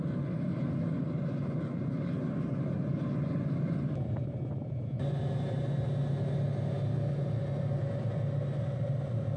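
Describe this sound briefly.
Fan-assisted gas burner of a Lampo 11 gas furnace firing: a loud, steady rush of flame and blower air over a low hum.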